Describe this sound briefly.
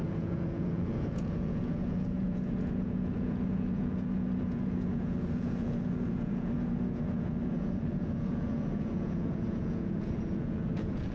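Volvo B10BLE bus's rear-mounted six-cylinder diesel engine working hard on the move, heard from inside the saloon: a loud, steady drone whose pitch shifts as the bus changes speed, with the engine cooling fan whining.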